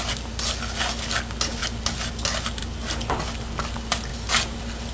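Wooden chopsticks clicking and scraping against a nonstick wok as diced chicken in sauce is stirred: an irregular run of clicks, about four a second, over a steady low hum.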